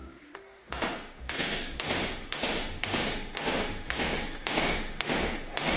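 Hammer blows, about two a second, on a hand tool held against a masonry wall while a split air-conditioner's steel wall-mounting plate is being fixed. The blows start about half a second in.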